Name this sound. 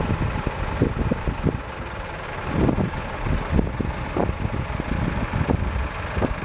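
truck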